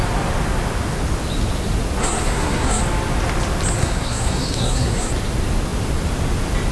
Platak, Croatia, Birds - Birds Fly Chainsaw